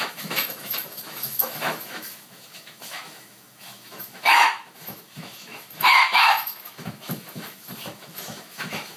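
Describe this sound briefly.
Two dogs, one small and one large, playing together.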